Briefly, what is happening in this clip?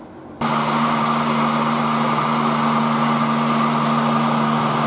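Electric heat gun running steadily, its fan blowing hot air onto an aluminium slug mould to preheat it for casting.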